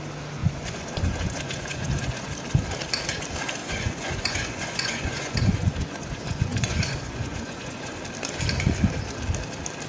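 A spoon stirring and scraping a simmering chana dal and jaggery mixture in an aluminium pressure-cooker pot, with irregular low knocks and scrapes against the pot as the mixture cooks down and thickens.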